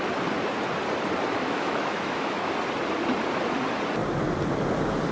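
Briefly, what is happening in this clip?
Mountain stream rushing over rocks, a steady rush of water that shifts in loudness and tone several times at cuts between clips.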